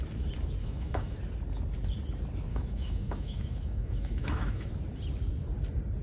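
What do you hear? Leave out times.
Steady high-pitched insect chorus with scattered short bird chirps over a low outdoor rumble.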